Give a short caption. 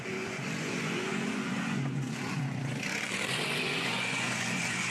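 Four-wheeler (ATV) engine revving up and easing off as it is ridden through mud puddles, its pitch rising and falling.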